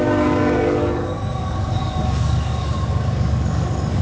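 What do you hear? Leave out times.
Approaching CN freight train's diesel locomotives blowing their air horn in several blasts.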